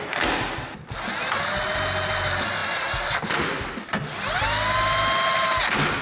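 Cordless 3/8-inch impact gun with a 10 mm socket tightening the grille's top bolts: the motor whirs in two runs, the second rising in pitch as it spins up and then holding steady, with sharp clacks in between.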